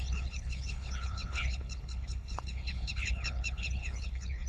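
Birds chirping, many short notes repeated quickly and overlapping, over a steady low rumble.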